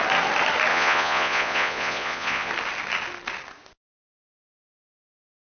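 Applause from many people clapping, tapering slightly and then cutting off abruptly about three and a half seconds in, followed by total silence.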